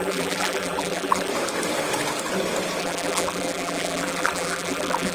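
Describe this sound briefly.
Quadro Ytron Jet Mixer running in a tank of water: a steady churning, rushing water sound from the rotor-stator head as granulated sugar is poured in to dissolve.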